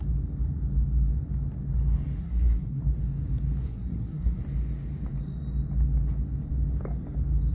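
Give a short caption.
A steady low outdoor rumble with a few faint small clicks as fishing line and a release clip are handled on the underside of a drone.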